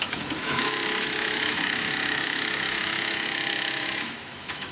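Automatic pocket-setting sewing machine at work: a few sharp clicks from its folding clamps, then a steady whirring hiss for about three and a half seconds that cuts off abruptly.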